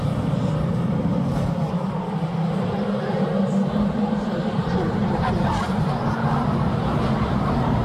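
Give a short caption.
A pack of 2-litre National Saloon stock cars racing, many engines running hard together in a loud, continuous mix with no breaks.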